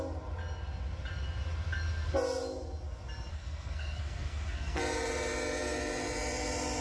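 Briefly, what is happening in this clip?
BNSF diesel freight locomotives sounding their air horn for the grade crossing.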